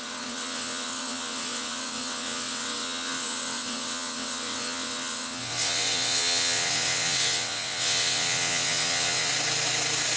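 Belt grinder with a surface-grinding attachment running, its abrasive belt grinding a Damascus steel billet flat with a steady high hiss. The sound changes about five and a half seconds in.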